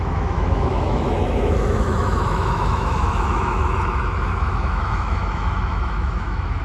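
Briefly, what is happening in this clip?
A steady low rumble with a vehicle going past.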